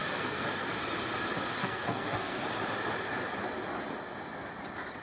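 Wagons of a Class 66-hauled ballast train rolling past on the rails with a dense, steady rumble and clatter of wheels. It fades as the tail of the train goes by, from about three and a half seconds in.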